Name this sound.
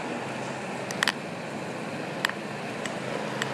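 pendant tapping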